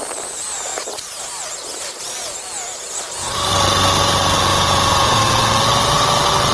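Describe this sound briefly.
Handheld electric diamond core drill boring a water-fed core bit through a concrete curb. The motor runs with a whine that wavers slightly under load.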